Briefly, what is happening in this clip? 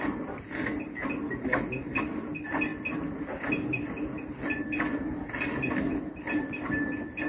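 A cow being milked by hand into a steel bucket: streams of milk squirting into the milk already in the pail in a quick, even rhythm, over a steady low hum.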